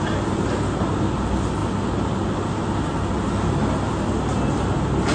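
Steady low hum of room air conditioning, with one short faint click about five seconds in.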